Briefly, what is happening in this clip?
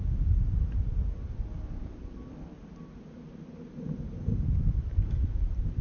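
Wind buffeting the microphone.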